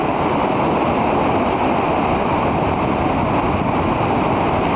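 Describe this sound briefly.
Heavy storm surf breaking over rocks and a concrete pier, a loud steady rush of water with no single crash standing out, and wind buffeting the microphone.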